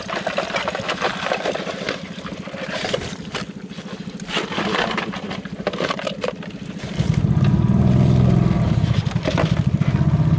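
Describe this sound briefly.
Rustling, clicking and light splashing as a net fish trap and a woven sack are handled in shallow water.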